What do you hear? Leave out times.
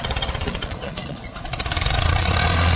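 Tractor diesel engine running under load while pulling a loaded trolley.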